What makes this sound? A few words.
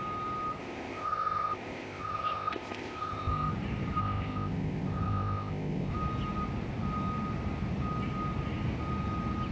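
backup alarm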